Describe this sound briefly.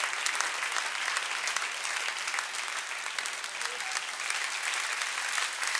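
Audience applauding.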